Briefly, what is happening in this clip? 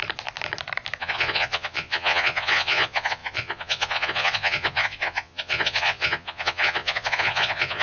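Fast, continuous typing on a YMDK 84 mechanical keyboard in a walnut case, with lubed Akko Lavender Purple tactile switches on a PC plate, case foam, tape mod and MDA-profile keycaps: a dense run of smooth clacks.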